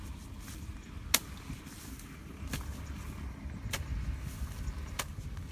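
Bamboo pole being jabbed into the soil and grass of a pond bank, giving five sharp knocks a little over a second apart over a low steady rumble. The first knock is the loudest.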